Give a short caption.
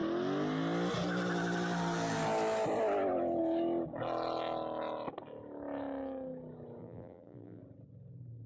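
Pontiac GTO's V8 through a custom 4-inch exhaust, making a hard pass-by.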